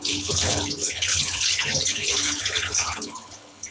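Water running or pouring in a stream for about three seconds, starting suddenly and tailing off.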